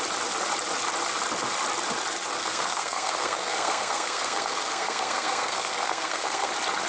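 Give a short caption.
A breaded beef cachopo frying in hot sunflower oil in a pan, crackling and sizzling.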